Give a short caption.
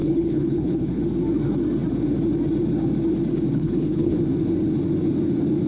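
Steady in-cabin noise of a Boeing 737-800 in flight: a loud, low, even rumble of its CFM56-7B engines and airflow, heard through the fuselage from a window seat behind the wing.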